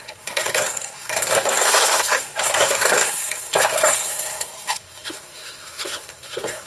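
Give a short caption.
Carving chisel pushed by hand through a wood block, the blade scraping and shaving off chips in a series of strokes.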